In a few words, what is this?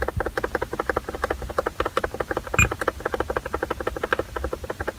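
clicking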